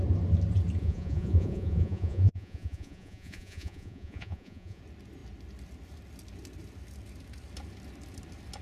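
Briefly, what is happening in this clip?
Miniature live-steam traction engine running.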